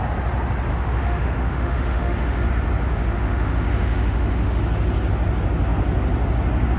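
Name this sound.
container ship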